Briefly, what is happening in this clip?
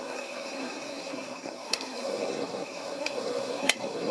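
Hand hammer striking red-hot steel on an anvil.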